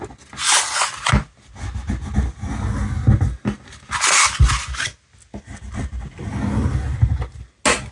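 Hands rubbing and pressing a sheet of paper flat against a board to mark its folds: paper rustling under the palm, with two longer sweeps, about half a second in and about three and a half seconds in, and a few light ticks.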